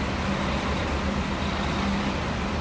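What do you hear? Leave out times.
Steady background rumble of vehicles and traffic.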